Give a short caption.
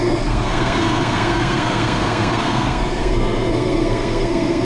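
White noise from a studio monitor as picked up by a Shure SM7B cardioid dynamic microphone. The hiss holds steady but shifts in tone a few times as the mic is turned between side-on (90 degrees) and rear-on (180 degrees) to the speaker, the rear rejecting more of it.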